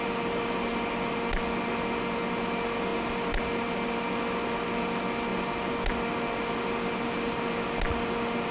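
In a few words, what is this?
clicks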